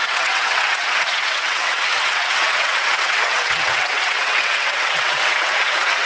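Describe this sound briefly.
Theatre audience applauding steadily after the punchline of a stand-up comedy routine.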